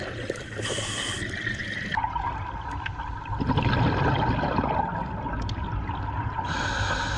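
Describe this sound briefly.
Scuba regulator breathing heard underwater.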